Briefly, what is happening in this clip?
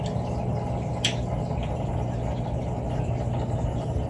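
Steady low hum and water flow of a saltwater aquarium's pump and circulation, with three short sharp clicks.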